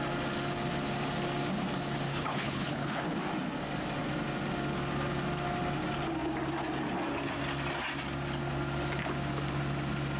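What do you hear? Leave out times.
Volvo mini excavator running steadily at working speed, its diesel engine giving a constant, even drone with a few faint knocks as the operator works the hydraulic controls.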